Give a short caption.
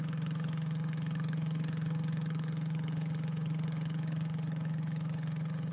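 Engine of a small motorized passenger boat running steadily under way.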